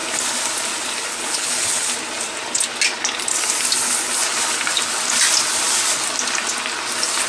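Medu vada (urad dal batter fritters) deep-frying in hot oil: a steady sizzle with scattered sharp pops and crackles.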